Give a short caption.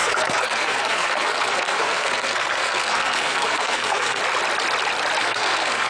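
Creek water rushing and trickling over rocks, a steady noisy wash.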